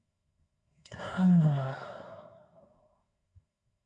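A person's sigh: a breathy out-breath about a second in, with a short falling hum in the voice, fading out over nearly two seconds.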